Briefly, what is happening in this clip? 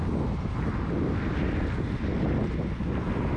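Steady wind rush and road noise on a GoPro's microphone while riding a bike at speed, heavy and low and unbroken throughout.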